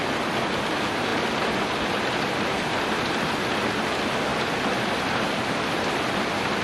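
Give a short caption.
Heavy rain falling steadily, a dense, even hiss with no separate drops or thunder standing out.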